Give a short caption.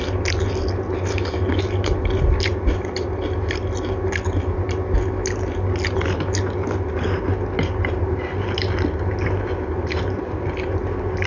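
Close-miked eating of pani puri (golgappa): crisp fried puri shells crunching between the teeth and being chewed, with many small crunches and one sharper, louder crunch late on.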